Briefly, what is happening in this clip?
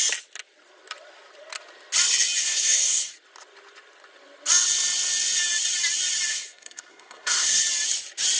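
Handheld electric jigsaw cutting a curve in a teak board, run in bursts.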